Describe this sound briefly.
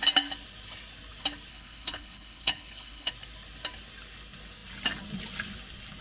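The inside of an aluminum Afghan kazan pressure cooker being scrubbed by hand with a cleaning solution.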